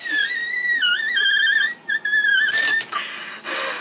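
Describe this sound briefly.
A woman's high-pitched, drawn-out whimpering wails in distress, the pitch wavering and shaking.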